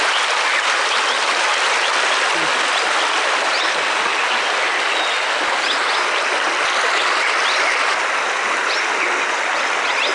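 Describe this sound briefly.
Shallow river water running over flat rocks.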